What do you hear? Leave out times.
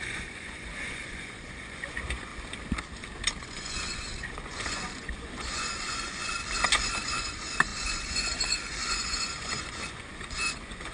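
Grand Surprise sailing yacht under way: water rushing and splashing along the hull, with a low rumble of wind on the microphone. A few short, light knocks come through.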